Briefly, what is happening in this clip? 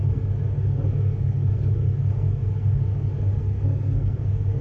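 Steady low hum of a handheld 3D pen's small feed motor driving plastic filament through the heated nozzle, holding an even pitch.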